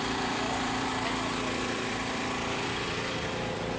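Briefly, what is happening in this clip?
Portable gasoline generator (MX4500E) running steadily at a constant engine speed, its pitch unchanging.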